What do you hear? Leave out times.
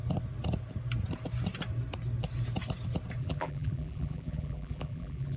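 HP Officejet 4500 inkjet printer printing: a steady low hum with many irregular clicks and clacks from the print carriage and paper feed.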